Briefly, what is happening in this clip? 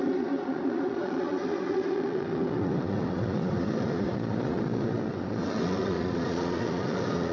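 A loud, dense soundtrack drone: a thick rumbling noise with several held tones over it. It starts suddenly and keeps steady.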